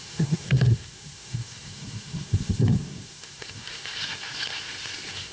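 A few dull thumps and knocks, the loudest about a half and two and a half seconds in, over the steady low hum of an old live recording.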